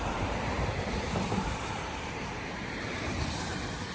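A car passing on the adjacent road bridge, its tyre and engine noise on the wet road surface heard as a steady rush that slowly fades.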